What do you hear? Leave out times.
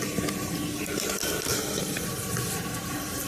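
A few light, sharp clicks and taps from the handheld airhorn's plastic horn and metal canister being moved about.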